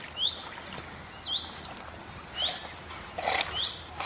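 A short, high call that sweeps upward repeats about once a second at a very even pace. Water sloshes and splashes near the end.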